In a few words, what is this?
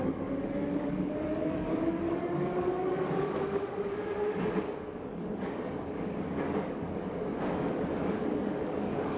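metro train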